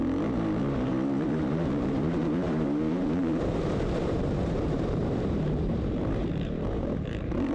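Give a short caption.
450cc four-stroke motocross bike engine, heard close from an on-board camera, revving up and dropping back over and over as the bike races around the track.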